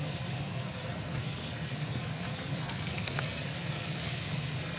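Chicken, tomato and spices frying in a kadai and stirred with a wooden spatula, with a few light scrapes and clicks, over a steady low rumble.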